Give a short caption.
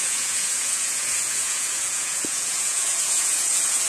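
Food frying in hot oil in a wok: a steady sizzle, with a few sharp clicks of metal tongs against the pan as the pieces are turned.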